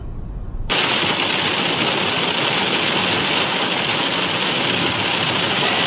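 Vehicle road noise: a low rumble, then after an abrupt cut about half a second in, a steady, louder hiss with dense crackle.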